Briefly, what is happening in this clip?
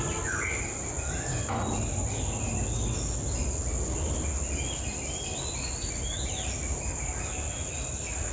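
Insects droning steadily on a high pitch, with many short small-bird chirps scattered through, and two sharp clicks.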